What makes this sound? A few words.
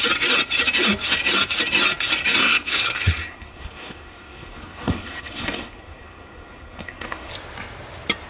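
shovel chopping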